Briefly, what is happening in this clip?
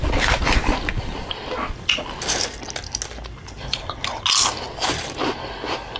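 Crunchy snack chips being bitten and chewed.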